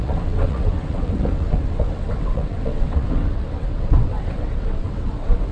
In einer großen Buchhandlung. Fahrt durch die Abteilungen mit der Rolltreppe.
Inside a big book store in the morning. Driving through the departments on moving staircases.
Projekt - Stadtklang//: Hörorte - topographic field recordings and social ambiences